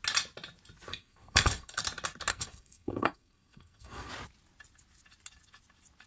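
Metallic clicks and clinks of gloved hands and a tool working at a Stihl MS 391 chainsaw's spark plug, as the plug cap is pulled off and the plug is unscrewed from the cylinder. A quick cluster of sharp clicks comes about one and a half seconds in, a short scrape about four seconds in, then faint light ticking.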